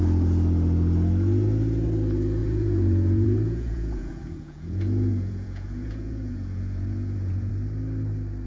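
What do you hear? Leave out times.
Off-road Jeep engine at crawling revs while the Jeep manoeuvres, rising and falling again and again in short throttle blips.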